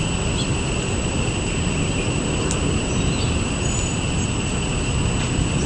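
Steady outdoor background noise, mostly a low rumble under a constant high hum, with a few faint, short songbird chirps: about half a second in, around three seconds and near five seconds. There is one sharp click a little before the three-second mark.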